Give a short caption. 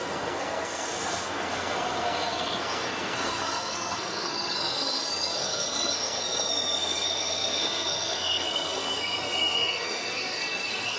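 Amtrak Superliner bi-level passenger cars rolling past with a steady rumble of wheels on rail.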